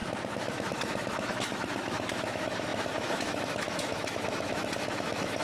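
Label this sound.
stationary engine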